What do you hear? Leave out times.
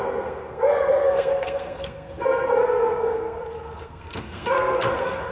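A dog barking over and over.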